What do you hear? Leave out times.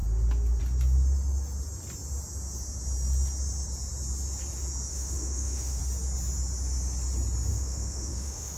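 Steady high-pitched chorus of insects such as crickets.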